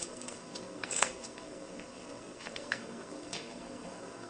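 Scissors cutting through cardstock: a few faint, separate snips spread over several seconds.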